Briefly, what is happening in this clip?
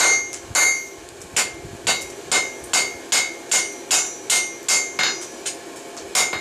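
Hand hammer striking a white-hot bundle of three railroad spikes on a Peddinghaus anvil, forge-welding them together.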